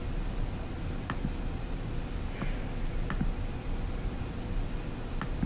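Computer mouse clicks: three sharp single clicks about two seconds apart, over a low steady hiss, from video playback being paused and scrubbed.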